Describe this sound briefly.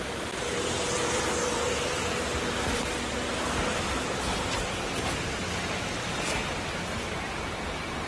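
A car engine runs steadily amid street traffic.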